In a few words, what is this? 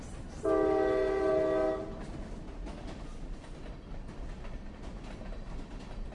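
train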